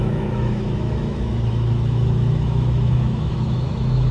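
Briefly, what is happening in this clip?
Idling fire apparatus engines: a steady low rumble, with indistinct voices.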